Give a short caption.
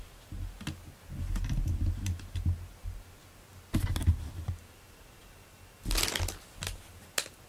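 Irregular low rubbing thumps and rustles with scattered light clicks, handling noise close to the microphone.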